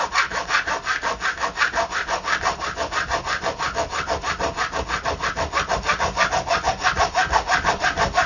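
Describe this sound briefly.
Fine razor saw cutting through a metal model railway rail in rapid, even back-and-forth strokes.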